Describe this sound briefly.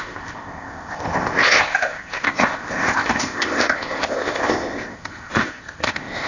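Skateboard wheels rolling on concrete ramps, broken by several sharp clacks of the board hitting the concrete.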